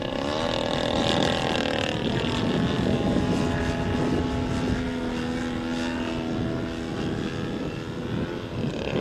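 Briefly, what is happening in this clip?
Radio-controlled MXS aerobatic plane's motor and propeller running in flight. The pitch rises and falls with throttle changes and passes, with steadier stretches between.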